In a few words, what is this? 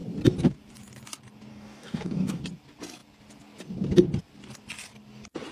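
handling noise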